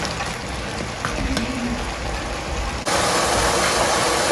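Frying pan of bok choy and onions cooking in oil, a soft sizzling hiss, with a wooden spoon clacking against the pan about a second in. About three seconds in the hiss jumps suddenly louder and stays steady.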